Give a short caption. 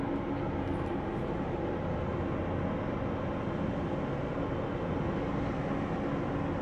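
Steady low drone of a passing Panamax bulk carrier's engine, growing slightly louder as the ship's stern comes abreast.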